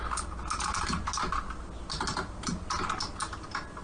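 Typing on a computer keyboard: an uneven run of keystroke clicks as a line of code is entered.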